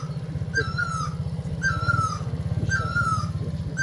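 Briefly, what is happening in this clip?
Small motor scooter engine running low and steady while riding a rough dirt track.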